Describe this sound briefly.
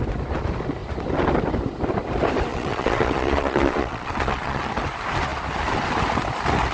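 Train running noise and wind at an open carriage door while an oncoming electric passenger train passes close alongside on the next track, a continuous rushing roar.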